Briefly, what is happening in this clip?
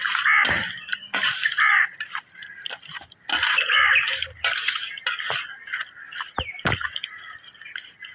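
Hands squishing and turning spice-marinated fish pieces in a steel bowl.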